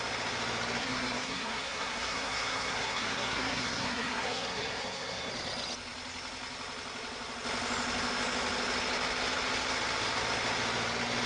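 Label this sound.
car engine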